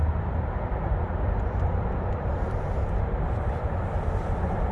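Steady low rumble of a jet boat's outboard engine running at idle.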